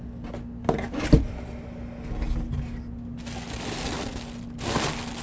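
Cardboard box lid handled with two sharp knocks about half a second in, then tissue paper rustling and crinkling as it is pulled open inside the box.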